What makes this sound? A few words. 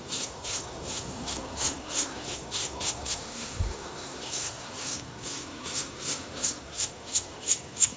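safety razor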